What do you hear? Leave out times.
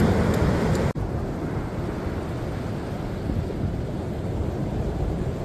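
Ocean surf breaking and washing up the beach, swelling and fading with each wave, with wind buffeting the microphone.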